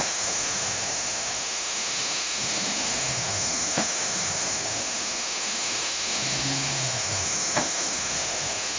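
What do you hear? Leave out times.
Carpet extraction wand drawing water and air up through the carpet with a steady, high-pitched rush of suction.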